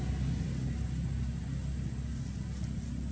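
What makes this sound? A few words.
vehicle engine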